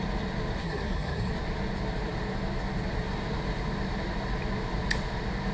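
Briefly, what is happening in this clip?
Building ventilation running with a steady hum and rush of air.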